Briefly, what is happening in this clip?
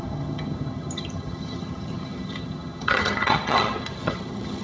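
Tiger rice cooker being handled.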